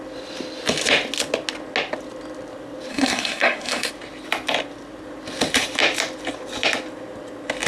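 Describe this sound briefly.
Kitchen knife slicing carrots on a wooden cutting board: sharp, irregular knocks in short runs of a few cuts, with pauses between runs. A faint steady hum lies underneath.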